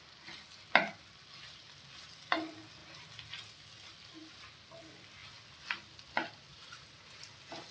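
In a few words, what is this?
stirring spatula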